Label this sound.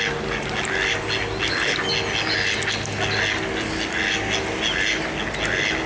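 mallard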